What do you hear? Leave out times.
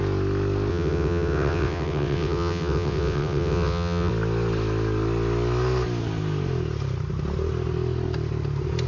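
Honda mini dirt bike's small single-cylinder four-stroke engine being ridden, revving up and easing off over and over, with occasional rattles and clicks.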